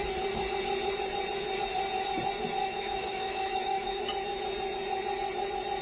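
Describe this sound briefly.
Spatula scraping and knocking against a steel mixing bowl.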